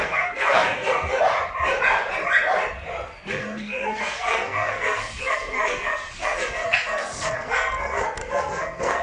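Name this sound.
dog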